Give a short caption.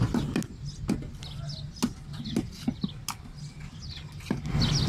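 Heavy curved fish-cutting knife striking and scraping a black pomfret on a wooden log chopping block: a run of sharp, irregular knocks.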